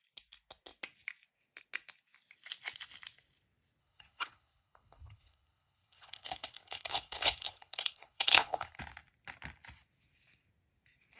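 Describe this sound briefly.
Velcro pads on a plastic toy pomegranate ripping apart in several crackling bursts as its halves are pulled open, with clicks and taps of the plastic pieces being handled in between.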